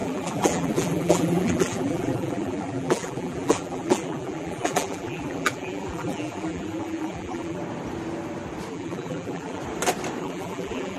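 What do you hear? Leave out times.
Wooden mallet pounding skewered grilled bananas flat on a wooden board.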